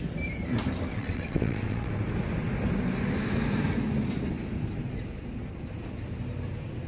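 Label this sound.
engine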